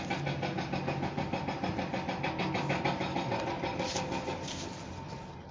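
An engine running with a fast, even pulse. It cuts in suddenly at the start.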